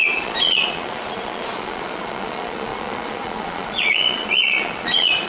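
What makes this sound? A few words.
bird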